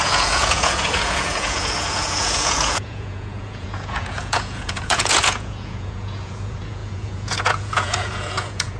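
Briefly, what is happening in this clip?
A remote-control toy tanker truck's small electric drive motor and gears whirring steadily as it drives across a tiled floor.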